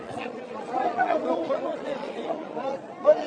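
Several voices talking over one another in an unintelligible babble of chatter.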